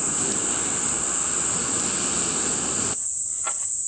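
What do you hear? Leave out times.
Insects chirring in a steady, high, even drone.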